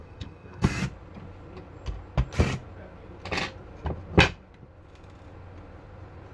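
Short clattering knocks and scrapes of a laptop CPU fan and a screwdriver being handled on a workbench, about four in all. The last, about four and a half seconds in, is the loudest.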